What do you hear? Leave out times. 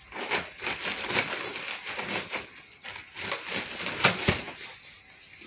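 Dry straw rustling and a clear plastic bag crinkling as handfuls of straw are stuffed and pressed down into the bag, in irregular bursts.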